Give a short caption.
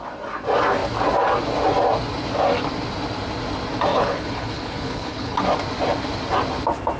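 Wooden spoon stirring and scraping a thick peanut sauce in a frying pan, in irregular strokes after a quieter start.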